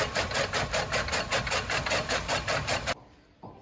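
Powered chaff cutter (toka) with a large flywheel running while green fodder is fed in, chopping in a fast, even rhythm of about five strokes a second. It cuts off abruptly about three seconds in.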